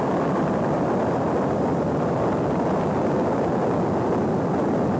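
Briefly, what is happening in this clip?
Rocket engines at launch: a loud, steady roar that holds constant without letting up.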